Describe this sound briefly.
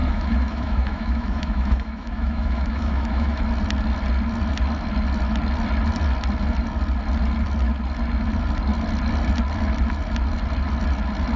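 Wind buffeting a road bike's handlebar-mounted action-camera microphone at about 37 km/h: a loud, steady, low rumble, with the hiss of tyres on the road beneath it.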